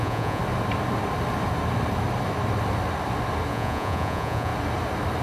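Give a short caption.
Steady hum of a wall-mounted air conditioner running, with a few sharp clicks.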